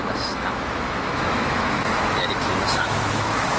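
Steady road traffic noise on a city street, a continuous rush of passing cars.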